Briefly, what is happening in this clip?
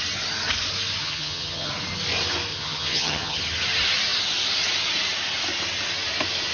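Numatic Henry XL (NVR370-11) tub vacuum cleaner running, its suction hissing through the hose and nozzle as the nozzle is worked over carpet and skirting board.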